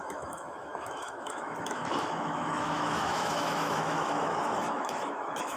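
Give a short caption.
Road traffic noise with a vehicle's low hum passing, and a few light clinks of a spoon and fork against a plate.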